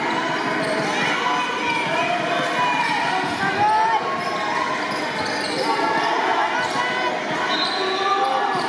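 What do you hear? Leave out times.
Youth basketball game on a hardwood gym floor: sneakers squeaking as players cut and stop, with voices calling out on court.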